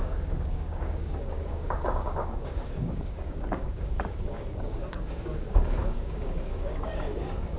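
Indoor bowls hall ambience: a steady low hum with faint, distant chatter of voices and a few light knocks.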